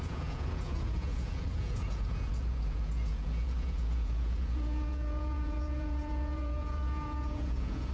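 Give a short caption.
Steady low engine and road rumble heard from inside a vehicle moving through traffic on a wet road.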